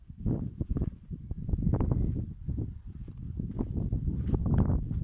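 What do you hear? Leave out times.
Footsteps in snow with low, uneven rumbling and buffeting on the phone's microphone as the person walks.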